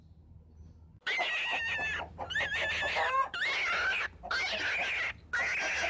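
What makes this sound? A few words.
chicken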